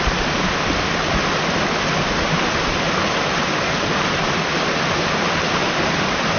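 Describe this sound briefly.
Steady rushing outdoor noise with no distinct tones.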